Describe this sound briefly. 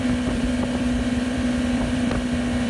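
Johnson 88 SPL two-stroke V4 outboard motor running at steady planing speed while towing.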